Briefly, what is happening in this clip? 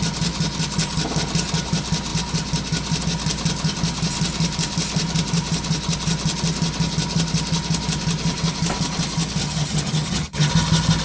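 Stuart No. 4 single-cylinder model steam engine running slowly on low steam pressure, with an even, rapid beat from its exhaust and moving parts.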